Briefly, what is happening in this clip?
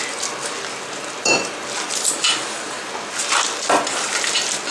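Hands squeezing and mixing sliced onions with gram flour in a steel bowl, wet squelching and rustling in short irregular bursts as a thick onion pakora batter is worked with a little water.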